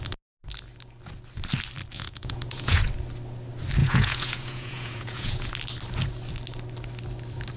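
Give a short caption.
Hands squeezing, stretching and pressing a sticky purple slime, giving irregular crackles and sharp wet clicks, with a steady low hum underneath.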